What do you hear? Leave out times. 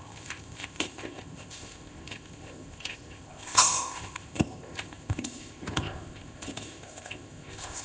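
Close-miked eating: chewing and wet mouth sounds with many small clicks. There are a few louder knocks against steel plates.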